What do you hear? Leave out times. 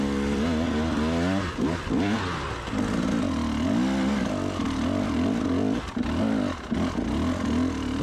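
Enduro dirt bike engine revving up and down over and over as it is worked under load on a rocky climb.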